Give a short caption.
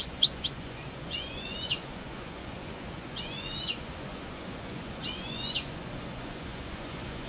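Caged mixto, a wild finch × canary hybrid songbird, singing: a few short high chirps.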